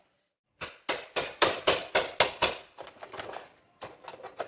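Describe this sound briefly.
Dent-puller spot welder (spotter) firing on a zigzag pulling wire against a steel car tailgate.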